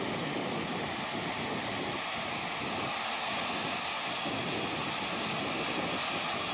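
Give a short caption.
Rolls-Royce Trent XWB turbofans of an Airbus A350-1000 at low power as the airliner taxis and turns close by: a loud, steady jet rush.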